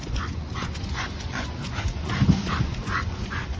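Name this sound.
dog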